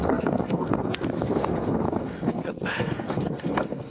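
Wind buffeting the camera microphone: an irregular, gusting rumble with crackles, and people's voices, including a short "yep" near the end.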